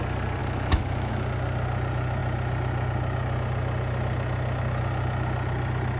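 New Holland T4 narrow-frame tractor's diesel engine idling steadily, with one sharp click about a second in.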